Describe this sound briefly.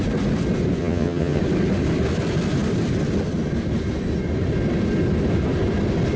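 Freight train cars rolling steadily past close by: a continuous rumble of steel wheels on rail with clickety-clack over the rail joints.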